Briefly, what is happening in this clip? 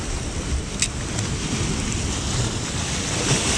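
Surf breaking and washing over jetty rocks, with steady wind buffeting the microphone as a low rumble.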